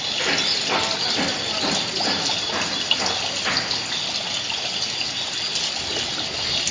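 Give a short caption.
Water trickling and splashing steadily into a small fish pond, with many small drips and ticks.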